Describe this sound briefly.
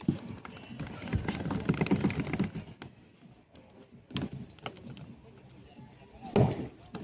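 A small, just-caught fish being landed and handled on wooden jetty planks.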